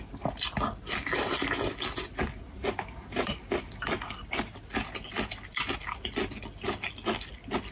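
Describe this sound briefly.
Close-up chewing of a mouthful of rice and meat, with many small wet smacks and clicks.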